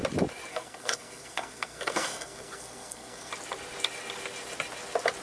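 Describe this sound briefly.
Screwdriver driving screws back into the side of an Epson L3110 printer's plastic casing: a run of irregular clicks and ticks.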